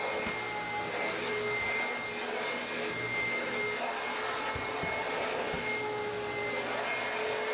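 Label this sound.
vacuum cleaner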